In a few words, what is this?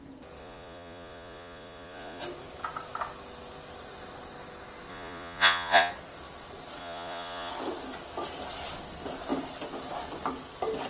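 stirring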